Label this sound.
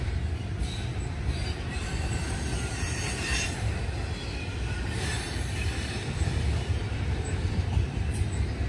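freight train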